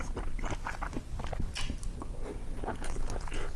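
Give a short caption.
Close-miked chewing of spicy stew and chewy rice cakes (tteok).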